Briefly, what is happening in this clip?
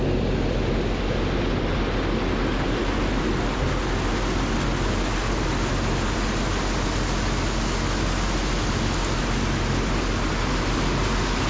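Tour boat's engine running steadily under a loud, even rush of water and wind.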